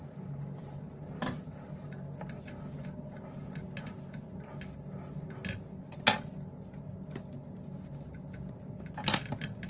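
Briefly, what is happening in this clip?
Scattered clicks, taps and knocks of metal baking gear handled on a kitchen worktop: a baking tray and a steel tart ring pressed into a sponge and lifted off.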